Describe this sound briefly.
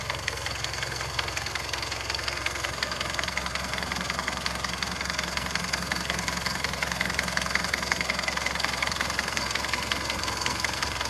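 Isuzu 4JJ1-TC four-cylinder turbo-diesel running with a steady, even diesel clatter.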